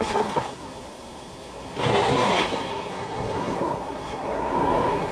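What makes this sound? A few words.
ocean surf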